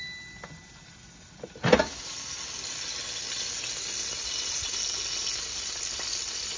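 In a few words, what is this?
air fryer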